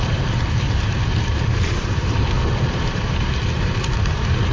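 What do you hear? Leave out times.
Steady low rumble of wind and riding noise on the microphone of a camera carried on a moving bicycle.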